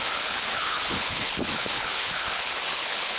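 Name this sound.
crow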